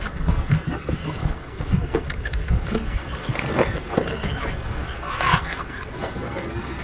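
Sea water lapping and slapping against a small fishing boat's hull, with irregular knocks and clicks as a conventional jigging reel is cranked to bring up a hooked fish.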